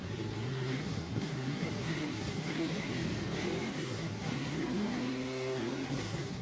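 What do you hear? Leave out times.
Freshly started 8.0-litre carburetted V8 running unmuffled.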